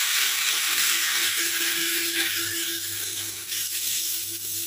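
Cooked chana dal with bottle-gourd pieces sizzling in hot tempering oil in a kadai, the hiss dying down gradually as the oil cools under the added dal. A faint steady hum runs underneath.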